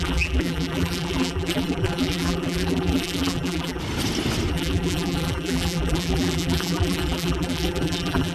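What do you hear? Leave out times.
Container freight train's wagons rolling past at close range: a steady rumble of steel wheels on the rails.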